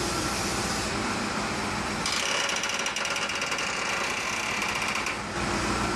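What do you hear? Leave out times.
Diesel engine of a Bell backhoe loader running steadily close by while its hydraulic arm holds and shifts a suspended stone load.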